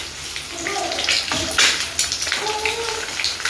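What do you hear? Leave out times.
Slices of boiled spleen frying in hot oil in a pan: a steady crackling and spattering of many quick sharp pops, as the slices are given a brief sear.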